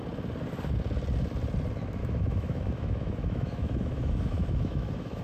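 Wind buffeting the phone's microphone: an uneven, gusting low rumble.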